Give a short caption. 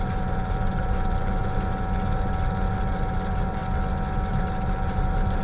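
Demolition derby truck's engine idling steadily, heard from inside its stripped cab.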